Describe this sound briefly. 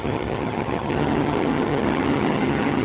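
Atlantic surf breaking and washing up the sand at the water's edge.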